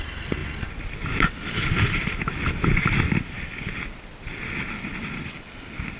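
Snowmobile running as it ploughs through deep powder snow, with one sharp knock about a second in and rough rushing noise for the next two seconds, then fading away.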